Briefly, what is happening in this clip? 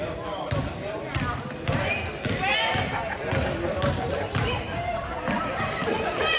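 Basketball bouncing on a hardwood gym floor during play, with players' and spectators' voices echoing around the hall.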